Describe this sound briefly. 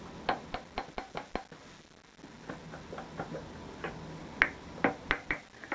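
Scattered sharp metal clicks and taps of pliers and small parts being handled while the propeller is taken off a British Seagull outboard.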